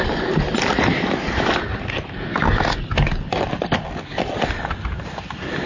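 An airsoft player's footsteps on leaf litter, slowing as he crouches behind a plastic barrier, with scattered sharp clicks and knocks from gear being handled; a tight cluster of clicks comes about two and a half seconds in.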